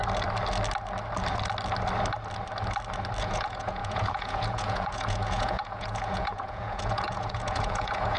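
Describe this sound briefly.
Trek Stache 9 29+ mountain bike tyres crunching over loose rock and gravel on a climbing trail, with a dense, continuous run of clicks and knocks from the stones and the bike rattling.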